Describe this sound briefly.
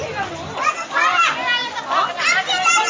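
Children's high-pitched voices calling out and chattering, in two loud spells.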